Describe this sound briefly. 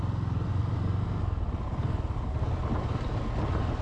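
Honda motorcycle engine running as the bike is ridden, a steady low drone.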